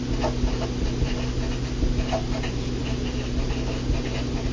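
Felt-tip marker writing on paper: faint, short squeaks and scratches as the letters are written in quick strokes.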